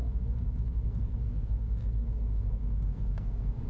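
Low, steady in-cabin rumble of a 2016 MINI John Cooper Works six-speed manual on the move: engine, exhaust and tyre noise together as it drives slowly in traffic.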